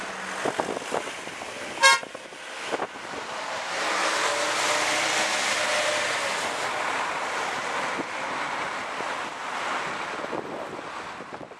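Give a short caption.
Street traffic with a bus engine running.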